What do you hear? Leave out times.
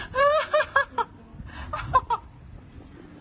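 Snickering laughter in short bursts.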